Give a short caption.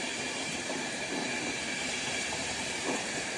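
Freight train of loaded car-carrier wagons rolling past.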